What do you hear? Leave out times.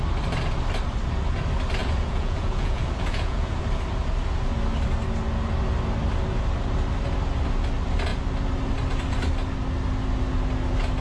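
Scania N230UD double-decker bus under way, heard from inside the passenger saloon: a steady low engine and road rumble with interior rattles and clicks.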